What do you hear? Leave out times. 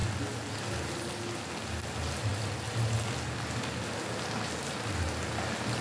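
Small shrimp frying in a wok on a gas stove: a steady sizzling hiss.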